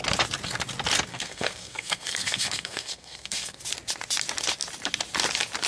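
A sheet of lined paper being folded and creased by hand, crinkling and crackling irregularly.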